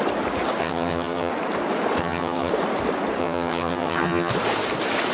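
Shallow salmon stream running, with repeated splashes as a black bear cub lunges at fish in the water; the splashing is louder about two-thirds of the way through.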